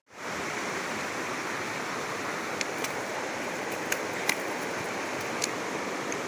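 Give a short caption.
Steady rush of a fast, muddy river flowing over rock rapids, with a few faint clicks.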